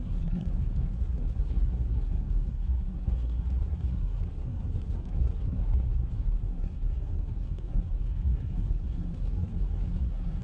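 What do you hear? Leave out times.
A car driving along, with a steady low rumble of road and engine noise.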